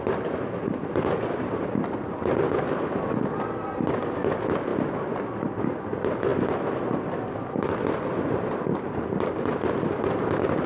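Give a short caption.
Fireworks display heard from about 700 m away: a continuous run of shell bursts and crackle with many sharp bangs.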